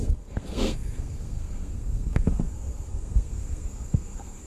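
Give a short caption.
A steady high-pitched insect trill, typical of crickets.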